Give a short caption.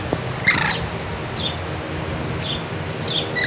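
Pet parakeets chirping.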